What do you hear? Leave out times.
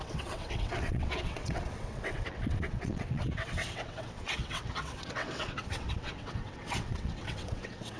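A dog panting quickly and steadily close by.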